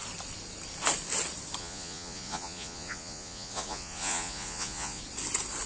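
Steady high-pitched chirring of insects, with scattered light clicks and rustles over it.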